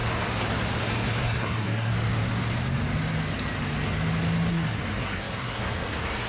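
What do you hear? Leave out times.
Bugatti Veyron 16.4's quad-turbocharged W16 engine running at low speed as the car pulls past and away.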